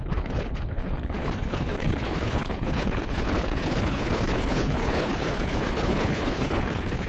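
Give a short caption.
Loud, steady wind noise buffeting the microphone of a camera riding on a moving car.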